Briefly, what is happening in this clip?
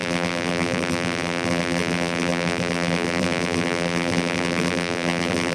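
Costarelli plastic agglomerator running, its knives turning in the steel barrel as plastic scraps are cut and heated by friction into a melt: loud, steady machine noise with a hiss on top and a low hum of several steady tones underneath.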